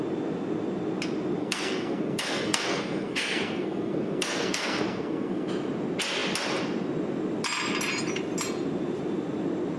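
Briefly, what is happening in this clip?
Hammer blows on red-hot steel at the anvil while forging a dragon head: about two dozen sharp strikes at an irregular pace, some in quick pairs, over a loud steady rushing noise.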